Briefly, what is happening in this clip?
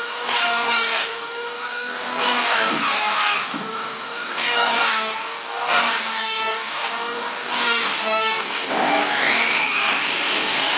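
Knocks of wooden boards being handled.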